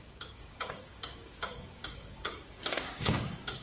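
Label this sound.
clock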